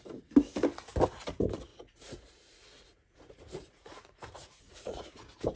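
Sheets of patterned craft paper and their packaging being handled and turned over: irregular rustles and light taps, with a short lull about two and a half seconds in.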